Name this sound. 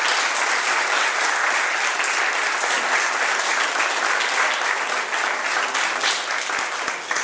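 audience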